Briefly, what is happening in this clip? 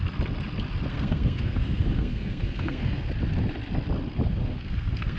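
Mountain bike riding down a dirt trail: wind buffeting the microphone and tyres rumbling over the ground, with scattered rattles and clicks from the bike.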